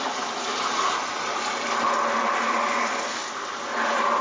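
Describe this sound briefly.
Dishes being washed at a kitchen sink: faint running water from the faucet and water sloshing around a frying pan.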